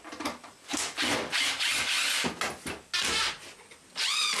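Wooden kitchen cabinet scraping and rubbing against wood as it is handled, in several rough strokes, with a short squeak near the end.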